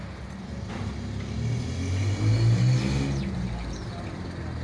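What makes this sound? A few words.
finch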